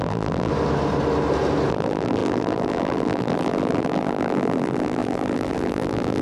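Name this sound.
train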